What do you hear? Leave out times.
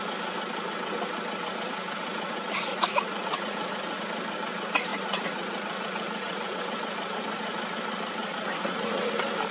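Vehicle engine idling steadily.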